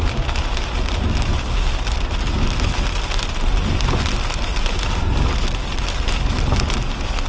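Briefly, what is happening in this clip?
Rain falling on the windshield and roof of a 2010 Toyota Camry, heard from inside the cabin, over a steady low rumble of tyres on the wet highway.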